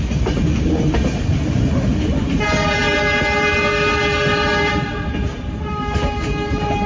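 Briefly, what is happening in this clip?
Steady rumble of a moving passenger train.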